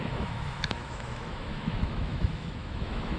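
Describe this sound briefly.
Wind buffeting an action camera's microphone in flight under a tandem paraglider.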